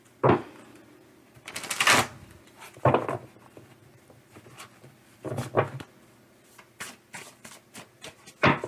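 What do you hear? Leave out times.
A deck of tarot cards being shuffled by hand: about eight sharp card clacks and slaps at uneven gaps.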